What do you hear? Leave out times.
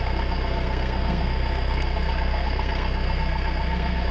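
RK55 tractor's diesel engine idling steadily.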